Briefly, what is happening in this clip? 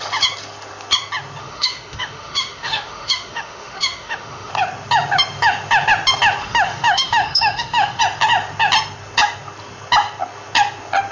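American coots calling.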